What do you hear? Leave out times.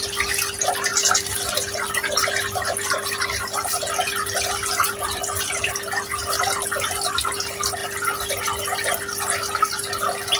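Water trickling and dripping down a small tiered decorative rock fountain, over a steady hum.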